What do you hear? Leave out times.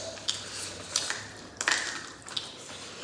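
Close-up eating sounds: chewing and lip-smacking, with fingers squishing and mixing rice and curry on a banana leaf, heard as irregular wet clicks and smacks.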